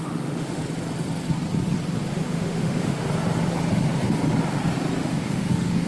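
A steady low hum, like a motor engine running, under outdoor background noise, with a short tick near the end.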